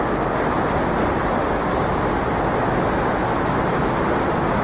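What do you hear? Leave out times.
Steady city street traffic noise: a continuous rumble of cars and trucks.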